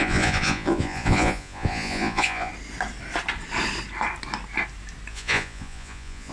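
Irish wolfhound gnawing a bone held in a hand: teeth clicking, crunching and scraping on the bone. The bites come thick and fast for the first couple of seconds, then thin out to a few scattered crunches.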